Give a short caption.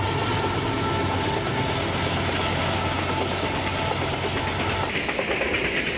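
Kansas City Southern unit coal train passing at speed.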